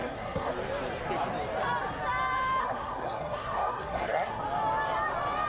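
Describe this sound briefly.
Football stadium crowd: many voices shouting and cheering over one another from the stands.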